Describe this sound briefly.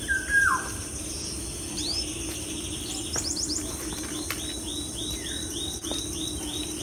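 Birds chirping and calling: short falling whistled notes, repeated chirps and quick rattling trills.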